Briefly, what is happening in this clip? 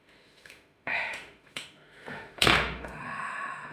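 Close-miked eating of instant ramen noodles by hand.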